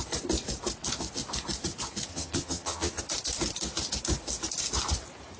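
Paintbrush dabbing and brushing paint on a paper-plate palette and small hot-glue mold pieces: a faint, quick patter of small taps and scratchy strokes that stops briefly near the end.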